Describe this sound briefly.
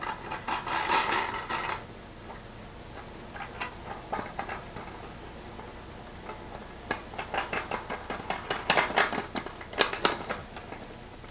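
Black plastic star knobs being spun down and tightened onto bolts of an aluminium motor-mount bracket: small rattling, scraping clicks of plastic on metal threads.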